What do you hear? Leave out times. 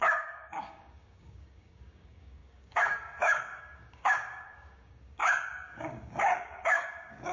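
Labrador Retriever puppy barking over and over.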